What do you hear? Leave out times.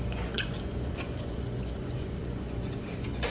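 A person biting into and chewing a slice of homemade pizza.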